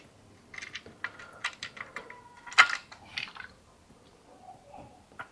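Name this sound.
hand tools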